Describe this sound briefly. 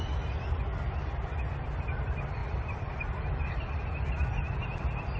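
Outdoor ambience.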